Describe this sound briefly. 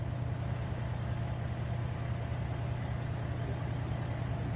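Diesel fire trucks running, with a steady low engine drone throughout.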